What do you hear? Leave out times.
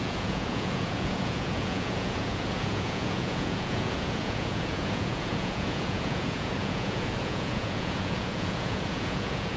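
Steady, unbroken rush of running water, even in level throughout.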